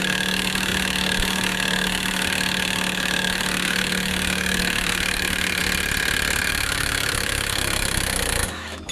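Cordless impact wrench hammering steadily as it drives the threaded rod of a bearing press tool, pushing the worn front wheel bearing out of the hub; it stops abruptly near the end.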